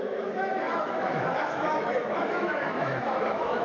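Crowd chatter: many people talking over one another at once, with no single voice standing out.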